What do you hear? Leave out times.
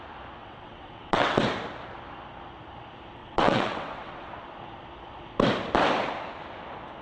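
Consumer aerial repeater firework cake (Jabs 'Hollywood Nights' C-11) firing shot after shot.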